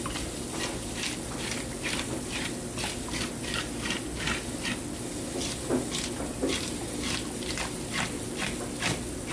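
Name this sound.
fish scaler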